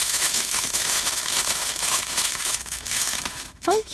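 Crinkly printed wrapper being unwrapped and crumpled between the fingers, a dense run of crackling that dies away just before the end.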